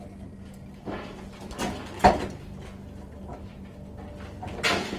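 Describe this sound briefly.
Metal clinks and scrapes of blacksmith tongs gripping and twisting a round steel bar clamped in a bench vise. Several sharp clanks.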